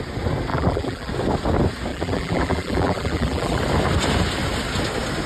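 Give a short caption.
Vehicle engine running, with gusts of wind buffeting the microphone in irregular thumps.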